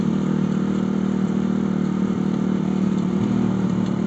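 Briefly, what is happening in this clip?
Small petrol mini tiller (walk-behind cultivator) engine running steadily with a constant hum while its rotating tines dig through the soil of a dirt path.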